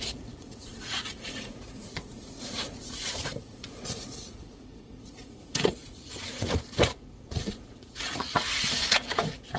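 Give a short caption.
Old paper brochures and manuals being leafed through and shifted by hand: dry paper rustling, sliding and crackling in irregular bursts with quiet stretches between.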